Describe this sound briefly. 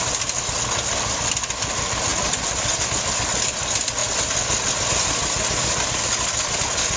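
Vintage John Deere tractor engine running steadily under load while it pulls a corn binder through standing corn, mixed with the clatter of the binder's chains and packers.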